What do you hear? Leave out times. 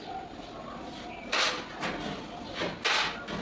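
Putty knife scraping and knocking against a handheld tub of putty and across gypsum ceiling board as filler is loaded and spread: a dozen or so short, sharp strokes at irregular intervals.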